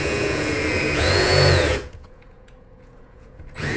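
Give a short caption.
Cordless drill (DeWalt) boring a hole through a wooden cabinet drawer front.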